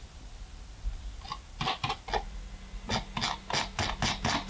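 Typing on a computer keyboard: a few scattered key clicks about a second in, then a quicker, irregular run of clicks over the last two seconds.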